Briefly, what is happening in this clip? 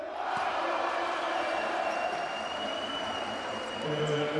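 Court sound of a women's basketball game in an arena: the ball bouncing on the hardwood under a steady noise of crowd voices.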